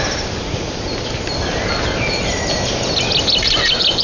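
Outdoor background noise with a few faint high bird chirps. About three seconds in, a bird starts a rapid chattering call: a quick run of high chirps, roughly ten a second, louder than the rest.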